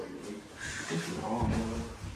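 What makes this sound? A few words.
voice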